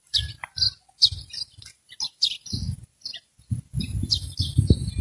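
Small birds chirping in short, repeated calls, with gusts of wind rumbling on the microphone, heaviest in the second half.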